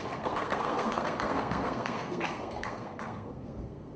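Audience applauding, a dense patter of many hands clapping that swells in the first second and dies away near the end.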